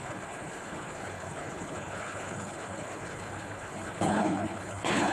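Steady low room hum, then two short, loud noisy bursts about four and five seconds in, each fading quickly.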